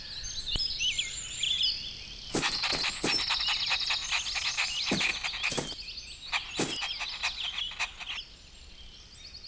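Soft outdoor nature ambience of small birds chirping and trilling. Between about two and seven seconds in come a run of short sharp ticks.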